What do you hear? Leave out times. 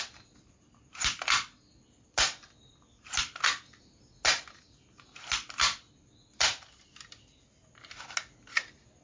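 Plastic toy pistol's trigger mechanism being clicked over and over.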